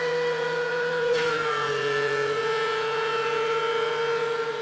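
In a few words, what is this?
thickness planer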